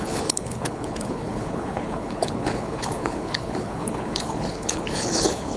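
Close-up chewing of food from a spicy hot pot, with frequent short wet mouth clicks over a steady background hiss.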